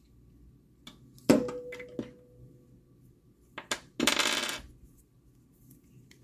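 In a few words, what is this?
dropped metal object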